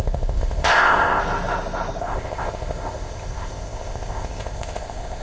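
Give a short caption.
Insects trilling with a steady fast pulse.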